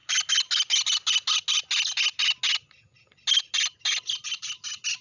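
Kingfisher calling in a rapid string of harsh, evenly spaced notes, about seven a second, with a short break about two and a half seconds in.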